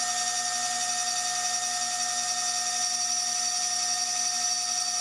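High-speed CNC milling spindle running steadily with a high, unchanging whine while its cutter engraves glass on a beer bottle.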